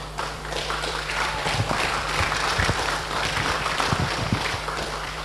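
Audience applauding, a dense patter of clapping that dies down near the end.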